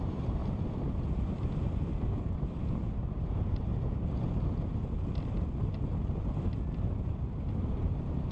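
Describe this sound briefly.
Loud, steady wind rumble buffeting the microphone, with a few faint ticks in it.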